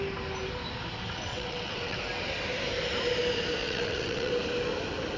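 Metro Trains Melbourne electric suburban train rolling slowly past along the platform, its wheels and running gear making a steady rumble with a humming tone and a higher whine that grows stronger midway.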